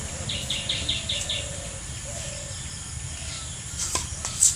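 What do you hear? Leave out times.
A bird calling a quick run of about six short high notes.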